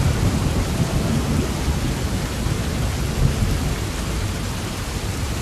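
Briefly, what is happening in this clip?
Steady rain falling.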